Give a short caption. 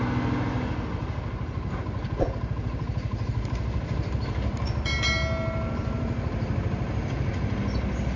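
Mercedes-Benz diesel truck towing a drawbar trailer pulling away.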